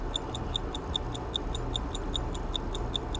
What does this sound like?
Sound effects > Objects / House appliances
CLOCKMech-Blue Snowball Microphone Stopwatch, Wind, Start, Tick, Stop Nicholas Judy TDC
A stopwatch winding, starting, ticking and stopping.
start, wind, Blue-Snowball, Blue-brand, stopwatch, tick, stop